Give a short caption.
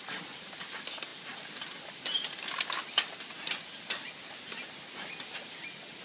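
Mostly near silence.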